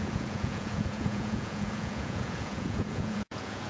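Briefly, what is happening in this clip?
Pontoon boat's motor running steadily under way, a constant hum under heavy wind buffeting on the microphone and water noise.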